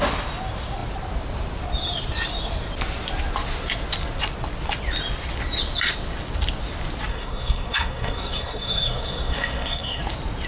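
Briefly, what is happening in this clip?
Small birds chirping on and off in quiet surroundings, with a few sharp clinks of a spoon against a metal bowl as a green chutney is mixed.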